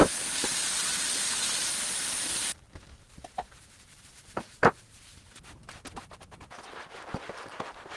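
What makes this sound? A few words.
kitchen tap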